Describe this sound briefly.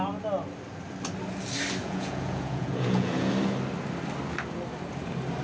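Motorcycle engine running.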